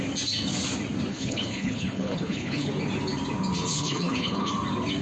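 Caged zebra finches chirping: short, high chirps scattered throughout, over a low murmur of background voices.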